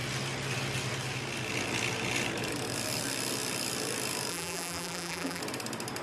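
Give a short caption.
Road bike being pedalled on a Tacx Neo direct-drive smart trainer: chain and drivetrain running steadily over the trainer's hum.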